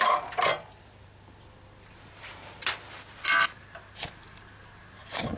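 Metal heat plate of a portable propane grill clanking and rattling against the grill body as it is lifted out, followed by a few single sharp clicks while the burner is lit, and a short rush of sound about five seconds in as the propane burner catches.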